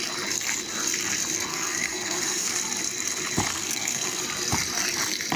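Water gushing steadily from a garden hose and splashing onto a wet heap of earth and straw as it is mixed with a hoe, with a few short knocks in the second half. The sound breaks off abruptly just before the end.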